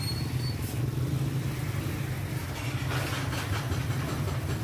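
Engines of motorcycle tricycles idling in stalled street traffic, a steady low hum, growing busier and louder about three seconds in.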